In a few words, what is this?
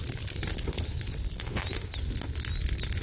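fire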